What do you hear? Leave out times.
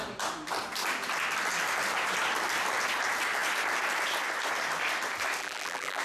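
Audience applauding.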